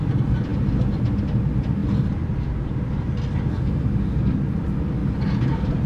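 Steady low rumble of a moving car heard from inside the cabin: engine and road noise.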